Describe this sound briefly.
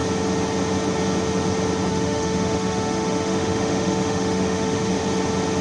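Cessna 172D's six-cylinder Continental O-300 engine and propeller droning steadily, heard from inside the cabin on final approach, with a constant hum and airflow noise.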